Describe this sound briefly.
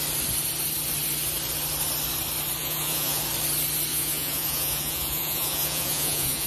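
Pressure washer running steadily: a constant motor and pump hum under the hiss of the high-pressure jet striking concrete.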